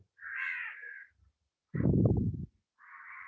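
Animal calls: two harsh, roughly second-long calls, about a second and two and a half seconds in, alternating with low, rough bursts. The loudest burst comes a little past one and a half seconds in.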